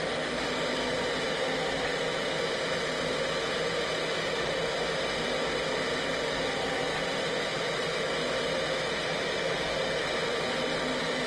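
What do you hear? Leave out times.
CNC machine running a laser-engraving pass on wood: a steady mechanical whir with a few constant tones over a noisy hiss, with no change in level.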